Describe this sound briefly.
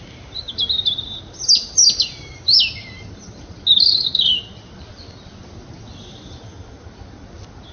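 European robin singing.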